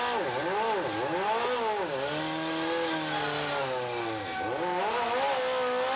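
Sidecar motorcycle's engine revved in quick repeated throttle blips, about two a second, then held at steady higher revs. The revs drop sharply once and pick up again near the end.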